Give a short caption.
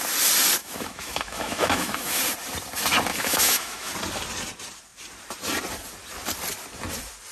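Nylon sleeping bag rustling and swishing in irregular bursts as it is pulled out and spread across a bed, with a few sharper crackles of the fabric.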